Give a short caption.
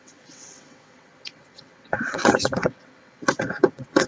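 Handling noise on a handheld microphone held at the mouth: a few faint ticks.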